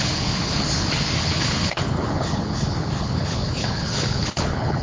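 Steady high-pitched insect drone over a low background rumble, with two brief dropouts about two and four and a half seconds in.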